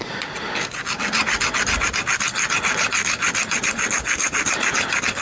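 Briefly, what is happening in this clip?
A small hand file rasping on an aluminium printer-frame part in rapid, even back-and-forth strokes. It is taking off a burr that kept the part's holes from lining up.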